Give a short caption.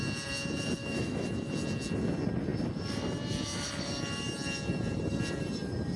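Nitro-engined Align T-Rex 600 RC helicopter flying: a steady high engine-and-rotor whine that rises and falls a little in pitch as it manoeuvres, over a low rushing noise.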